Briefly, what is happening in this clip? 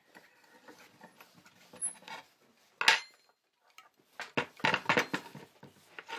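Steel parts of a homemade angle-grinder stand clanking, knocking and scraping against each other as they are handled and fitted by hand, in irregular bursts; no motor is running.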